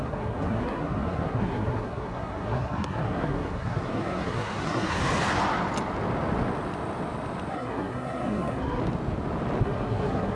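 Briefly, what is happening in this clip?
Wind buffeting the microphone of a camera on a moving electric scooter, a steady low rush with road rumble and no engine note.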